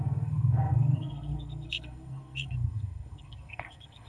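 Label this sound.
chicken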